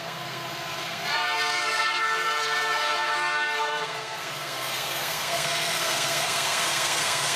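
Norfolk Southern diesel freight locomotive's horn sounding one long chord from about one to three and a half seconds in. Then the rising, steady noise of the locomotives and the train's wheels on the rails as the train closes in and reaches the camera.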